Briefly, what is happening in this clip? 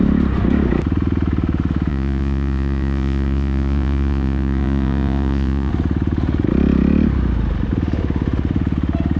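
Dirt bike engine revving up and down as the bike is ridden along a trail, with the throttle opening and closing.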